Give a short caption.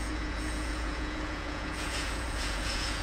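V/Line Sprinter diesel multiple unit approaching and slowing into the station: a low rumble and a steady diesel engine drone that grow louder as it comes up the platform.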